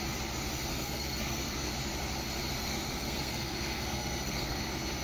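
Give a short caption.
Engine-driven water pump running steadily under load, with the hiss of high-pressure water jets blasting sand loose.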